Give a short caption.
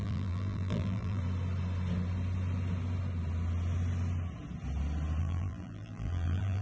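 Bulldozer's diesel engine running under load with a steady low drone.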